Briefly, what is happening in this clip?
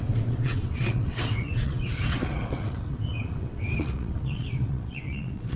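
Small birds chirping in short, scattered calls. Soft knocks and rustles come from a fabric pet carrier being handled close to the microphone.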